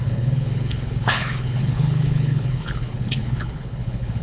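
Crunchy chewing of raw green mango: a crisp crunch about a second in, then a few smaller crunches. A steady low hum runs underneath.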